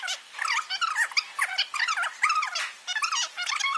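A woman's speech played back fast and pitched far up, a rapid squeaky chipmunk-like chatter with no low end: a fast-forward editing effect over the spoken introduction.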